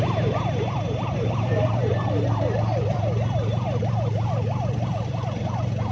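Emergency vehicle siren on a fast yelp, its pitch sweeping up and down about three times a second, over a steady low engine-like drone.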